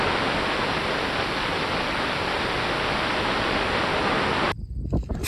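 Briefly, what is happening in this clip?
A 75 mm L740 experimental rocket motor with a cast finocyl grain, burning: a steady rush of exhaust noise and airflow on the rocket's own camera.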